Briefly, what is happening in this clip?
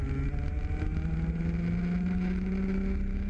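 Rotax Max Junior kart's 125 cc two-stroke single-cylinder engine at race pace, heard onboard: its pitch climbs as it pulls.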